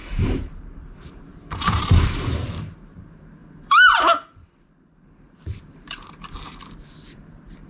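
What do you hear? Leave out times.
Plastic clicks, knocks and scuffling from a toy tuk-tuk being nosed by a Shiba Inu puppy and touched by a hand on carpet.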